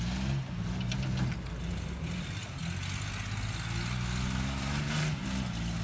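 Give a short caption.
Pickup truck engine revving hard, its pitch rising and falling again and again as the truck spins donuts in a dry dirt field.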